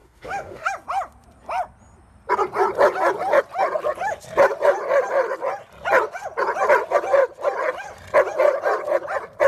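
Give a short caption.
Dogs barking at each other through a fence in a squabble.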